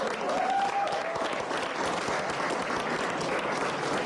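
A group of people applauding steadily, with a brief voice rising over the clapping near the start.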